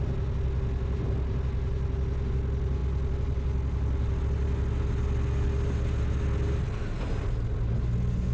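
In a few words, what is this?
truck engine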